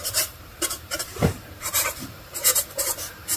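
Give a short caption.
Black marker pen writing on journal paper.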